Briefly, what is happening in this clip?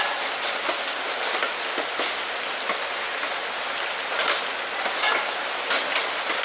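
Steady rain falling on a wet surface: an even hiss dotted with frequent sharp taps of individual drops.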